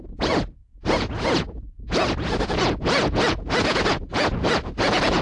Simple vinyl record scratches using a turntable.